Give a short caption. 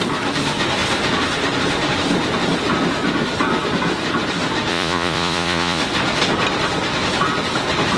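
Marion-Osgood Model 73 steam shovel, built about 1910, working a dirt pile: its steam engines hiss and exhaust while chains and gears clank as the dipper digs and hoists.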